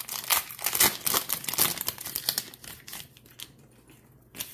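Foil trading-card booster pack crinkling as it is opened and handled. The crackling is dense for about the first two and a half seconds, then dies down, with one more brief rustle near the end.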